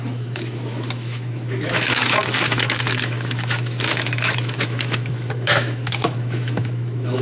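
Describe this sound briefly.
Handling of food packaging on a stone kitchen countertop: crinkling and rustling of aluminium foil and plastic bags, with light knocks and clicks as containers are picked up and set down.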